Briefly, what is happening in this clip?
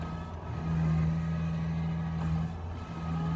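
Kubota rice combine harvester's diesel engine running steadily under load as the tracked machine crawls through deep paddy mud.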